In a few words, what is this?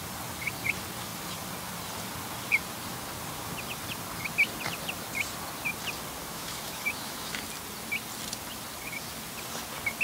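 chick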